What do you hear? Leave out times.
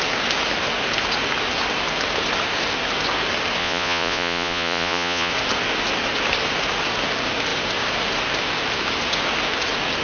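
Steady rain falling: an even, unbroken hiss with scattered sharper drop impacts.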